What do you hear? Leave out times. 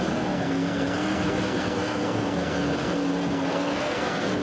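Engine of a Nissan off-road 4x4 working hard as it drives through a deep, muddy rut.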